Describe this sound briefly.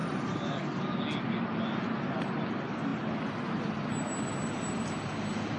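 Steady road traffic noise, an even hiss and rumble of passing vehicles.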